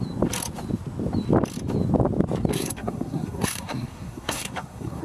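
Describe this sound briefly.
A hand tool working the nut on a vehicle battery's cable clamp: metal scraping and grinding.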